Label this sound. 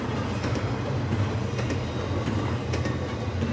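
freight train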